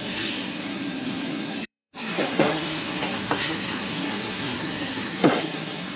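An engine running steadily with a low hum. The sound cuts out briefly about one and a half seconds in, and there are a few short knocks, the loudest about five seconds in.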